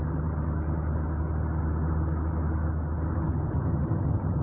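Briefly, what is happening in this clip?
Steady engine and road noise of a car driving at speed, heard from inside the cabin, with a continuous low hum.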